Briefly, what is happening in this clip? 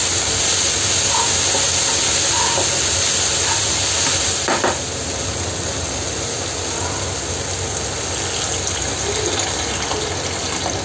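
Chopped onion and tomato sizzling in oil in a nonstick kadai while being stirred with a wooden spatula, with a few light knocks of the spatula against the pan.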